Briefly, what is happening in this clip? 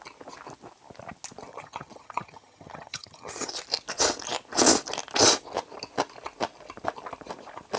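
Close-miked eating of Jjapaghetti black-bean instant noodles with fried eggs.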